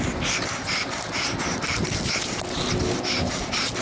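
A hiker's footsteps and trekking-pole strikes on a dry, leaf- and grass-covered trail, sped up four times, giving a quick run of rustling, crunching strokes at about three a second.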